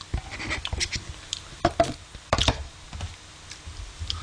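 A plastic spoon scraping and tapping in a paper ice cream cup, and the cup knocking as it is set down on a table. Scattered short clicks and a few sharper knocks.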